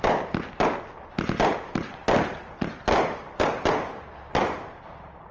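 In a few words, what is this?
firework cake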